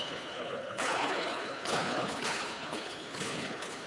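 Badminton rally: racket strings striking the shuttlecock several times, roughly once a second, each sharp hit ringing on in the echo of a large sports hall.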